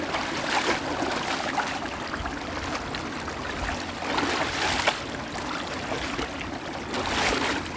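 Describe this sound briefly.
Shallow river water running over a pebble bed.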